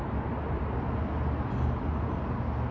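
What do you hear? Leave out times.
Steady distant road-traffic noise, a low hum of passing cars.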